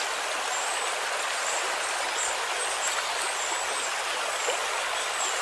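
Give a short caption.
Steady rushing of running water, like a stream.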